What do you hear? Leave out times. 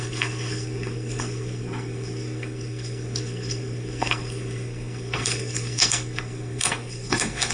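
Small scattered clicks and ticks of a plastic binder pin and magazine paper being handled with latex-gloved fingers, over a steady low hum.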